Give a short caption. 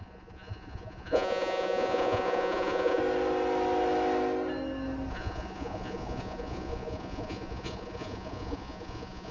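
Canadian National freight locomotive's multi-chime air horn.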